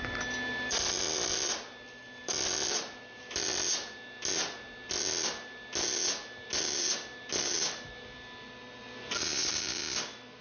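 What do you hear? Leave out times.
MIG welder stitch-welding a joint in steel exhaust tubing one dot at a time.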